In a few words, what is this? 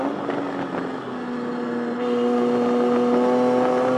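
race car engine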